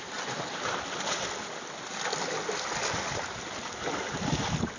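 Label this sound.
sea waves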